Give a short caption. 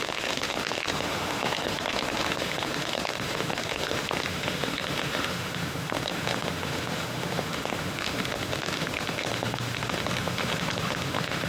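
Rain pattering in many small, irregular drops, with a faint steady low hum underneath.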